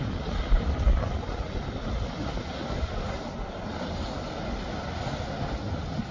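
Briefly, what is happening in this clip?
Large motor yacht running at speed: a steady low drone mixed with the rush of its wake spray, and wind buffeting the microphone.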